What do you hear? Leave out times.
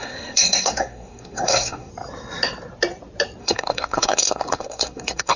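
Metal tire lever clinking, knocking and scraping against a scooter wheel rim as a tubeless tire bead is levered over it, in irregular clicks and knocks, several in quick runs.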